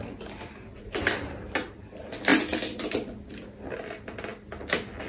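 Metal chain strap of a handbag clinking as it is handled, in several separate sharp clinks.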